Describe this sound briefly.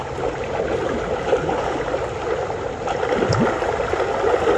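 Small sea waves lapping and sloshing against shoreline rocks, a steady watery wash.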